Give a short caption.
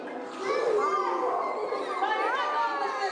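A roomful of young children talking and calling out at once, many high voices overlapping into a steady chatter with no single voice clear.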